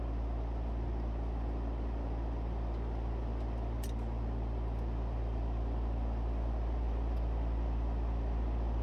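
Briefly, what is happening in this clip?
Steady, loud drone of running refrigeration machinery, a deep hum with several steady buzzing tones. A few sharp metallic clicks of a wrench on the fittings sound over it.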